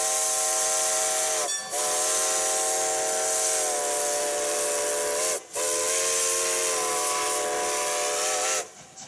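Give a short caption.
Reading Blue Mountain & Northern 425's Southern Pacific six-chime steam whistle gives two short blasts over a heavy low rumble.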